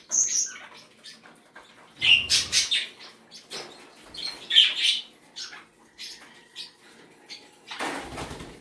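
Pet cockatiels and budgies: wings flapping in two short bursts, about two seconds in and again near the end, among scattered short high chirps.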